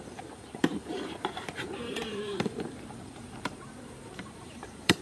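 Metal spoon clinking and knocking against a steaming metal cooking pot and bowl as food is scooped out, a few scattered sharp clicks with the sharpest near the end.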